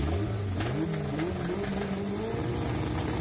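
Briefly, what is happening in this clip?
Drag-racing Chevette's Volkswagen AP four-cylinder engine revving in quick blips.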